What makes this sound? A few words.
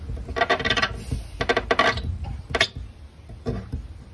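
dog on glass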